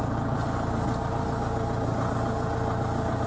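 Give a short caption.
Tractor engine running steadily at low speed, heard from inside the cab.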